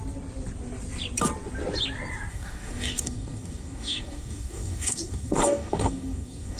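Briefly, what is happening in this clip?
Green papaya being cut on a boti, a curved blade fixed on a wooden base, with scattered sharp clicks and a few short metallic clinks.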